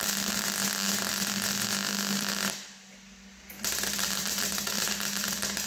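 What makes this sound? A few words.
welder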